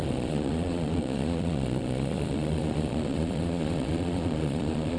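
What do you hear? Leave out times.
Ikarus C42 microlight's engine and propeller running steadily in flight, heard through the headset intercom feed as a muffled, even drone.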